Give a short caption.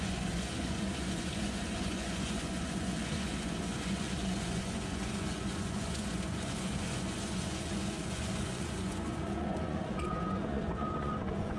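Volvo excavator's diesel engine running steadily, driving a hydraulic mower head that cuts through tall grass and reeds with a constant hiss.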